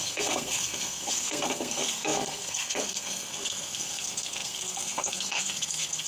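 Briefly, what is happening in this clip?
Chopped garlic sizzling in a wok.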